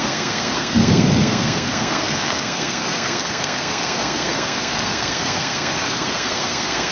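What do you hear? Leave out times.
Heavy rain pouring steadily onto pavement and lawns, a dense even hiss.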